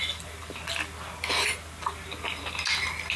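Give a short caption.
Close-up eating sounds.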